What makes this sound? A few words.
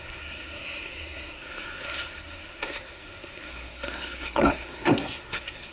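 car door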